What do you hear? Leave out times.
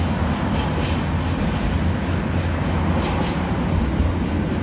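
Steady low rumble of a tram in motion, heard from inside the car, with a few brief higher hisses along the way.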